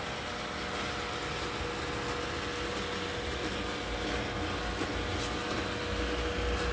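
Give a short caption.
Robot vacuum cleaner running across the floor: a steady whir of its suction fan and spinning side brushes.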